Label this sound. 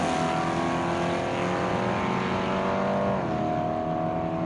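drag car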